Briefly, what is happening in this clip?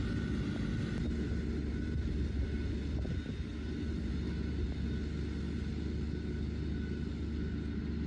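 Diesel engines of a motor grader and a single-drum road roller running steadily, with a deep low hum, growing gradually quieter as the machines move off down the road.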